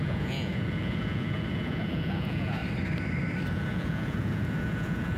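Steady cabin rumble of a Boeing 737 airliner: jet engine and airflow noise heard from a passenger seat, with faint voices under it.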